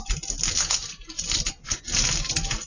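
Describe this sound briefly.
Red wax coating of a Babybel cheese being peeled off by hand, crackling and crinkling in quick, irregular bursts.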